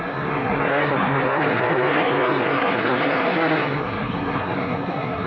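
Jet airliner flying low overhead at high speed, a Boeing 767's engines: the roar swells to a peak about two to three seconds in, falling in pitch as it passes, then eases off.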